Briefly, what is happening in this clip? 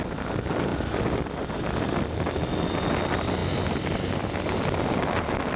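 Motorcycle riding at a steady cruise: wind rushing over the microphone mixed with the Honda VFR800's V4 engine running evenly, with a faint wavering high whine over the top.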